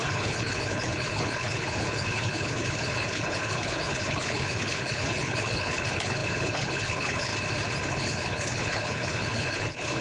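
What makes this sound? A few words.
machine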